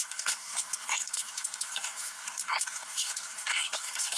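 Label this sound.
power drill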